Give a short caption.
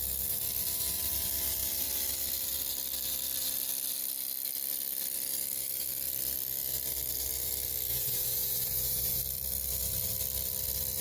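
Miniature live-steam roller model running under its own power across a metal bench: its tiny engine gives a steady, fast buzzing whir with a constant high hiss over it, swelling and easing slightly as it moves.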